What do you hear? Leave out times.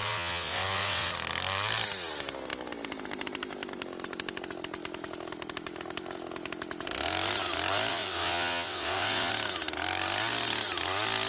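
Oshima 2PS earth auger's 54 cc two-stroke petrol engine running hard as its 300 mm bit drills into soil, its pitch wavering rapidly up and down.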